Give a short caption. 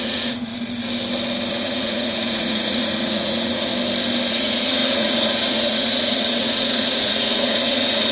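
Wood lathe running steadily with a turned spinning top on the spindle, as a parting tool cuts into the spinning wood to part it off, making a loud, high scraping hiss over the motor's hum.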